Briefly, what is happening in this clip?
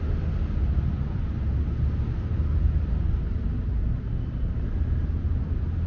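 Steady road-traffic noise from vehicles on a busy city avenue.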